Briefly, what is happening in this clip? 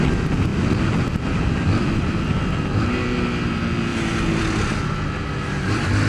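Honda CG 150 Fan's single-cylinder engine running as the motorcycle rides through traffic, with wind rushing over the microphone.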